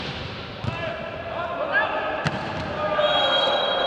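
A volleyball rally in a gym: the ball is struck with sharp slaps, about a second in and again about two and a half seconds in, over shouting from players and crowd. A little after three seconds a long steady high whistle, the referee's whistle ending the rally.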